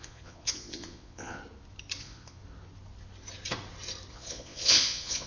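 Stainless safety wire and safety-wire pliers handled while wiring the oil drain plug: a few sharp metallic clicks spread apart, and a louder scraping rustle near the end.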